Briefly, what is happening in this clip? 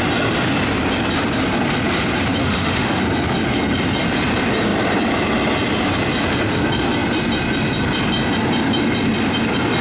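Union Pacific intermodal double-stack freight cars rolling past over the grade crossing: steady, loud wheel-and-rail noise with clickety-clack of the wheels over the rail joints. The crossing's Griswold mechanical bells ring on underneath.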